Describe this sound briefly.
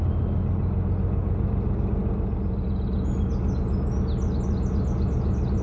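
Narrowboat's diesel engine running steadily at cruising speed, a low even note.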